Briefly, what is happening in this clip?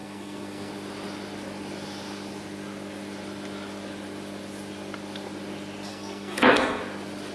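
A steady low hum runs throughout.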